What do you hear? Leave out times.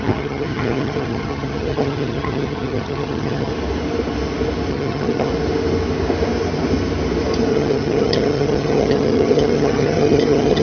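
Front-loading washing machine running, its drum turning with a steady mechanical hum that grows gradually louder.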